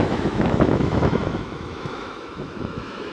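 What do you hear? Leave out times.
Jet engines of a Boeing 777-200 on its landing roll just after touchdown.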